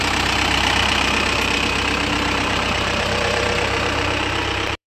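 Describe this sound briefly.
Engine of an armoured police truck running close by, steady.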